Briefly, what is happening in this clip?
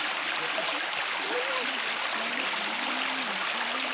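Steady rush of flowing water.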